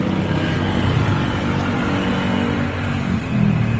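Road traffic: car and motor scooter engines running past, with one engine note rising near the end.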